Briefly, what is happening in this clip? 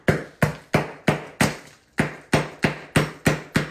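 Large kitchen knife chopping a sugar loaf on a countertop.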